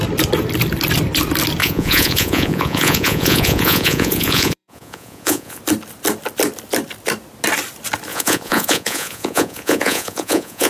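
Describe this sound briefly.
Hands squishing and poking slime, making rapid sharp wet clicks and pops, broken by two brief silences.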